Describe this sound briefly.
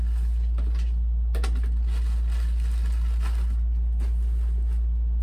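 Clear plastic packaging bags crinkling and rustling as they are handled.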